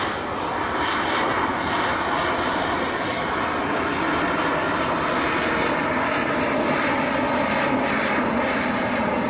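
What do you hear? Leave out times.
Spanish Air Force F/A-18 Hornet jet engines, a loud, steady jet noise from the aircraft in flight. It grows slowly louder.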